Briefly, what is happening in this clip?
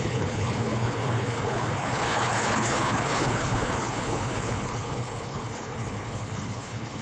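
A vehicle passing by.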